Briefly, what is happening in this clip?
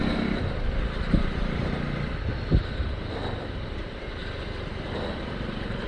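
Bajaj Pulsar NS200 motorcycle's single-cylinder engine running as the bike rides through traffic.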